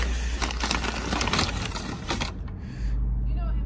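Crumpled USPS Express Mail envelope crinkling and rustling as it is handled and its contents pulled out; the crackle stops about two and a half seconds in, leaving a low steady hum.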